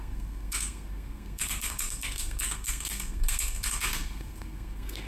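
Computer keyboard keys being typed: a single keystroke about half a second in, then a quick run of keystrokes, and one more near the end, as a password is entered at a sudo prompt.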